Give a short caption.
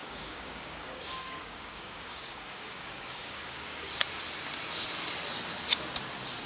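Outdoor background noise with small birds chirping in short, high notes on and off throughout.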